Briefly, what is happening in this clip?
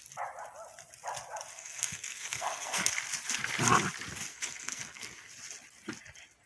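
Borador (Border Collie × Labrador) puppies making play noises as they tussle, over a rustle of dry leaves and twigs under their paws.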